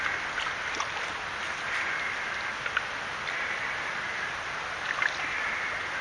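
Water sloshing, with short light splashes, as a landing net is worked around a large hooked carp in the shallows, over a steady hiss.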